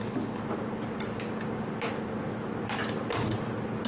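Kitchen utensils and cookware clinking and knocking: about half a dozen sharp, separate clicks, the loudest about two seconds in, over a low steady background.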